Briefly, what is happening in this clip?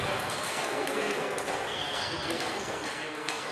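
Table tennis balls clicking off bats and tables at several tables at once, short sharp pings scattered all through, over a steady murmur of players' voices in a large sports hall.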